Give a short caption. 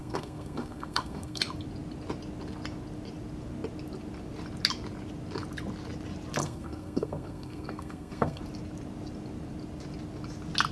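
A person chewing and biting fried pork, rice and stir-fried cabbage close to the microphone: irregular sharp crunches and mouth clicks, over a steady low hum.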